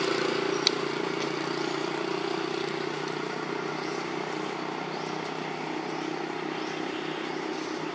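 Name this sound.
vehicle engine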